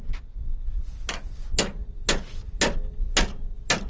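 Repeated metal clanks from steel tie-down chains being worked and tensioned on the low-loader deck: two knocks at the start, then a steady run of about two clanks a second from about a second in, over a low rumble.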